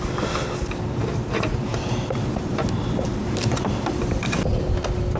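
Scattered faint clicks and light taps of metal hose clamps and a screwdriver being handled while fitting them onto a rubber intake boot, over a faint steady hum.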